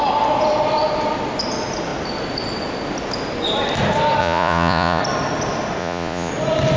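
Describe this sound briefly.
Live basketball play echoing in a large gym: the ball bouncing on the wooden court, sneakers squeaking in short high chirps, and players calling out to one another.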